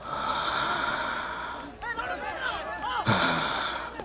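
A person's voice making non-speech sounds: a long breathy hiss like a drawn breath, then a run of short, high, squeaky rising-and-falling vocal sounds. Speech begins near the end.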